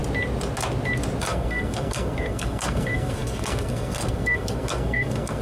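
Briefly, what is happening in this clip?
Plastic clacking of a Panasonic DECT 6.0 Plus cordless handset being rocked quickly back and forth in its charging cradle.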